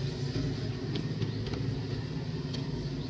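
Steady low engine rumble, with a few faint light clicks over it.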